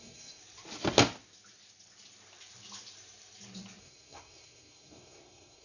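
Pancake batter frying in an oiled non-stick pan: a steady sizzle with small scattered crackles. A single loud thump comes about a second in.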